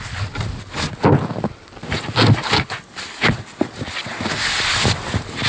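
A plywood sheet being lowered and set down onto a wooden frame: three dull wooden knocks about a second apart, then a stretch of scraping and rubbing of hands and knees against the board and snow near the end.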